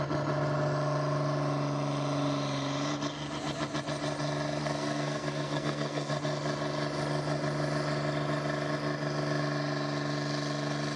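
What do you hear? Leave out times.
Volvo BM 2654 tractor's diesel engine running at a steady high pitch under heavy load as it hauls a weight-transfer sled down the pulling track.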